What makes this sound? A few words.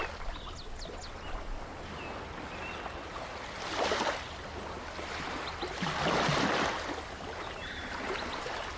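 water noise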